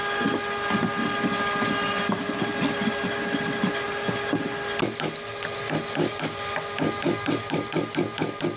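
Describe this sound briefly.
Wood being worked with a motor-driven tool, its motor giving a steady whine under rough, scraping wood noise.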